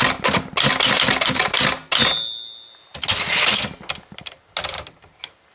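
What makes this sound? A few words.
typewriter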